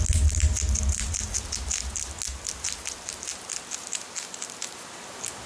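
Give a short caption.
Hedgehog chewing.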